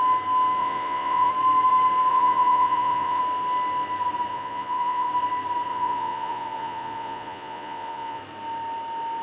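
Air whistling through the gaps of the sealed waiting-room doors of a tunnel station after an express has passed: one long, eerie "hyuu" whistle that rises a little at first, then slowly sinks in pitch and fades. Under it runs the steady hum of the waiting room's ventilation fan.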